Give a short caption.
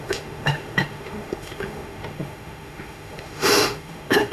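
A few small clicks of mussel shells being handled.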